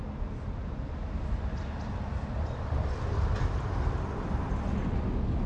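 Wind buffeting the microphone: a flickering low rumble with a rushing swell from about three seconds in.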